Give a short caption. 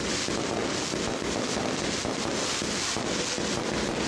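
Aerial fireworks display: a dense, unbroken barrage of bangs and crackling from shells bursting overhead.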